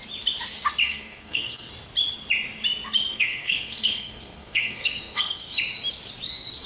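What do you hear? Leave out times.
Many birds chirping: a dense, continuous chorus of short, rapid, high-pitched calls, overlapping one another.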